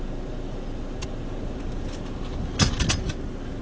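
A steady low rumble, with a single click about a second in and a short cluster of sharp clicks and a jangling rattle about three seconds in, which is the loudest part.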